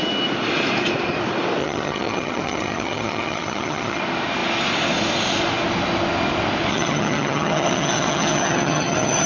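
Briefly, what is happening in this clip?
Diesel shunting locomotive's engine running, a steady drone mixed with the general machinery noise of a container port.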